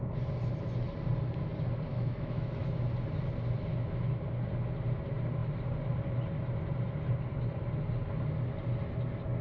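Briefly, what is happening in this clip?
Combine harvester running steadily under load while harvesting, heard from the cab: a constant drone of engine and threshing machinery with a steady hum.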